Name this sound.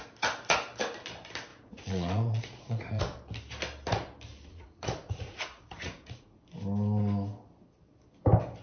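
playing cards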